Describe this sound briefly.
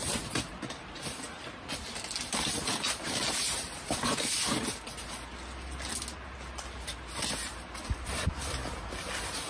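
Irregular clicks and rustling from handling a Helinox folding camp chair: its aluminium poles knocking and clicking together, its fabric rustling, and pebbles shifting underneath.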